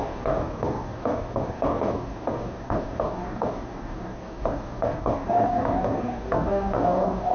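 Pen tapping and clicking against the screen of an interactive smart board as words are written, in short irregular taps about two to three a second.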